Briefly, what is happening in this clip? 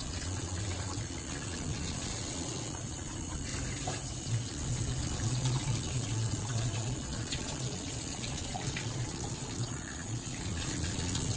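A steady low hum.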